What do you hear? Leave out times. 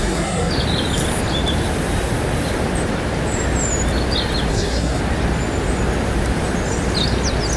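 Steady rushing of river water over stones, with faint, short, high bird chirps scattered through it.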